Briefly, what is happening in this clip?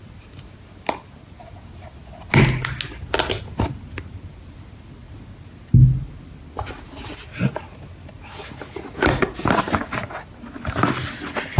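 Hands in cotton gloves handling cardboard and plastic packaging: scattered light knocks, taps and scrapes with quiet gaps between, and a few sharper knocks.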